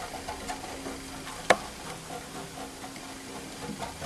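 Cat exercise wheel turning under a walking Bengal cat: faint, irregular soft ticking over a low steady hum, with one sharp click a little under one and a half seconds in.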